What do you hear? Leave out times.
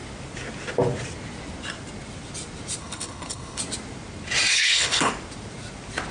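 Handling noise from a Commlite EF-to-E-mount lens adapter and a Canon EF 50mm lens.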